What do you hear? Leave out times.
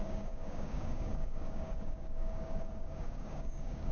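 Volvo B11R sleeper bus cruising on a highway, heard from inside the front cabin.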